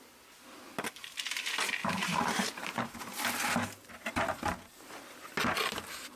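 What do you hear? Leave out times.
Dry, gritty material rattling, crunching and scraping against plastic buckets as it is poured out and scooped by hand, in irregular bursts with short pauses between.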